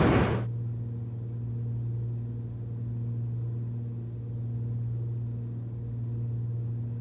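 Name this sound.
hum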